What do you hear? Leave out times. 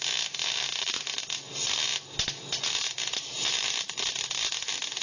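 Stick arc welding on steel.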